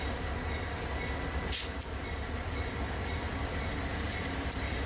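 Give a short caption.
Diesel locomotives rumbling: Amtrak GE P42DC No. 184 pulling out of the station, its bell ringing in a steady beat that grows louder as it nears, over the idle of a waiting freight diesel.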